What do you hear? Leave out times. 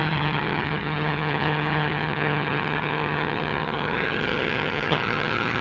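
Massey Ferguson MF 385 tractor's four-cylinder diesel engine running under load as it pulls a heavily loaded trolley.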